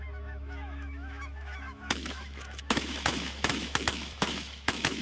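A flock of geese honking, with many overlapping calls over a steady low hum. From about two seconds in, a run of loud, harsh, abrupt honks comes in quick succession.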